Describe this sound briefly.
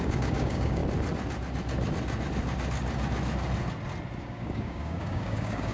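Small tandem road roller's diesel engine running steadily as it compacts a gravel ramp.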